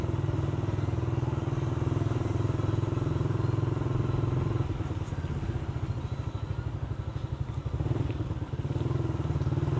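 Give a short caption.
Motorcycle engine running while riding.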